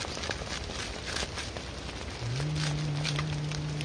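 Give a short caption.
Steady rain pattering on a tarp, with scattered small crackles and clicks from the campfire.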